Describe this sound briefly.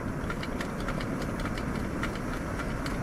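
Vintage Primus Model 210 paraffin stove being pressurised with its hand pump: a run of sharp clicks from the pump strokes.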